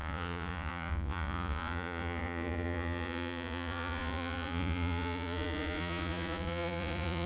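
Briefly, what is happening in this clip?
Yamaha RX-King two-stroke motorcycle engine through a Packing Power exhaust, accelerating through the gears.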